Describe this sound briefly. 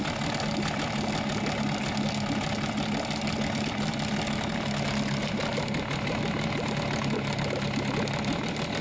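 Mercury 9.8 Sea Pro two-stroke outboard idling steadily with its lower unit in a tub of water, the water churning and bubbling around the leg.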